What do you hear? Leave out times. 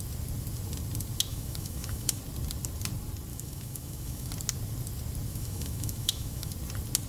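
Wood fire burning in a fireplace: a steady low rumble with frequent sharp crackles and pops.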